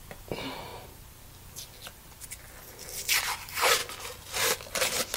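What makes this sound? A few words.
paper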